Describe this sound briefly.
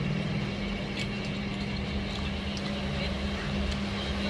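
A steady low mechanical hum with rumble beneath it, and a few faint clicks of fingers picking fried catfish off a glass plate.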